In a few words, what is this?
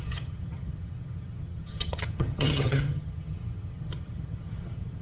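handling noise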